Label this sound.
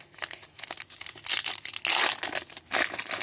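card pack wrapper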